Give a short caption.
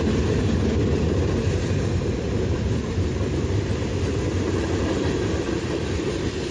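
Freight train rolling past on the track, a steady, loud noise of wheels and cars with no pauses.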